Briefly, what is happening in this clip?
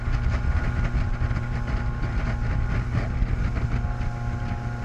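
Motorboat engine running steadily at speed while towing a water skier, with the rush of the wake and wind buffeting the microphone.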